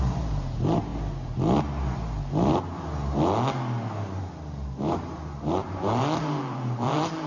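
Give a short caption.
Porsche 996 Carrera's flat-six engine being blipped repeatedly, each rev rising and falling quickly, through an EVOX ValveTronic aftermarket exhaust.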